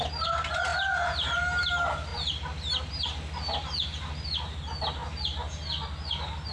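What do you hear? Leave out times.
Chickens.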